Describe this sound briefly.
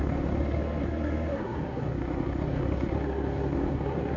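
Yamaha XT225 Serow's 223 cc air-cooled single-cylinder four-stroke engine, heard from on the bike.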